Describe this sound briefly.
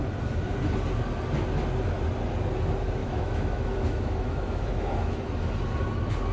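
London Underground Victoria line train running through its tunnel, heard from inside the carriage: a steady loud rumble of wheels on rail.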